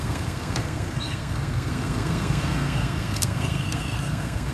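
Steady low rumble of motor traffic, with two short sharp clicks, one about a second in and one past three seconds in.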